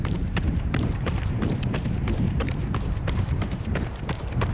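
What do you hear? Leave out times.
Running footsteps of Nike Vaporfly Next% 2 racing shoes striking pavement in a quick, even rhythm.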